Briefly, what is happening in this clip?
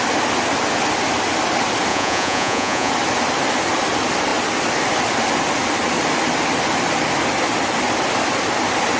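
Heavy rain pouring down in a steady, unbroken rush over a waterlogged parking area.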